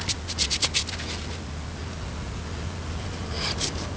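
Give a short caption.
Short scratching strokes of a craft knife cutting card stock, with the card being handled.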